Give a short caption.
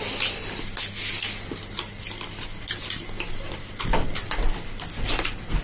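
Close-up eating sounds of people eating rice and curry by hand: chewing and mouth sounds, with scattered small clicks and rustles from fingers working food on paper plates.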